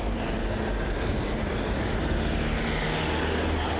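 Steady rumble of road traffic, with a motor vehicle's engine growing louder near the end.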